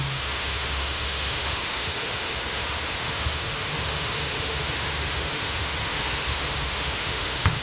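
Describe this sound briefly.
Steady rain making a constant hiss.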